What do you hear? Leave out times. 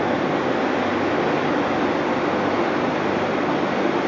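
Steady rushing noise with a low hum underneath, from a ferry's engines and deck ventilation running.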